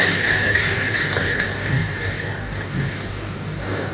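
Jaxon Saltuna 550 saltwater spinning reel spun by its handle: a click, then a faint, even whir from the turning rotor and gears that dies away over about three seconds as the reel spins down freely.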